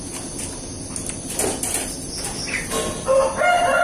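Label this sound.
rooster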